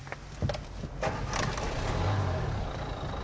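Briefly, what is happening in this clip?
A car engine starting.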